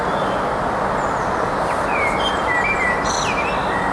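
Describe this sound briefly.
Irish Rail 8100/8300-class DART electric multiple unit pulling away.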